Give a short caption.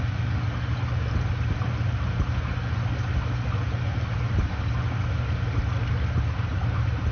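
Aquarium filter equipment running: a steady low hum with water bubbling and trickling.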